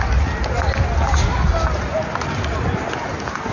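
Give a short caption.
Footsteps of a person running outdoors.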